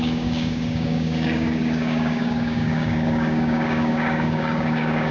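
Single-engine light propeller airplane flying past, which the walker takes for a Cessna 150: a steady engine and propeller drone.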